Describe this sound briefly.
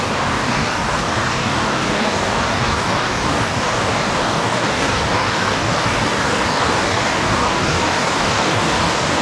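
Steady rushing of a rocky creek.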